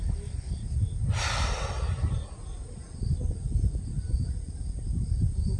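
Wind rumbling and buffeting on a phone microphone, with one short rush of noise about a second in.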